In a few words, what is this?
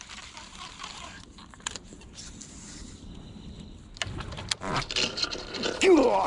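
ambience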